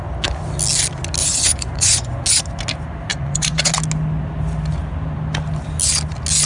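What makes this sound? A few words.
ratchet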